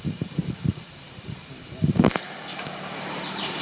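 Hens clucking softly in short, low bursts, then a single sharp knock about two seconds in. After it comes a rising swish of foliage brushing past.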